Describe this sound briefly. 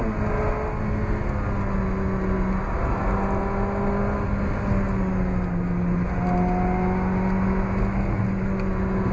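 In-car sound of a Lotus Elise 111R's Toyota 2ZZ-GE four-cylinder engine running hard at high revs through a Larini sports exhaust.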